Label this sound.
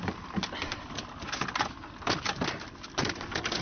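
goose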